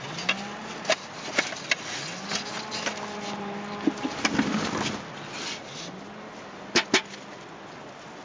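Potatoes knocking against one another as they are handled and sorted on the soil, a scatter of sharp clacks. Under them a motor-like hum rises in pitch and then holds steady, three times over.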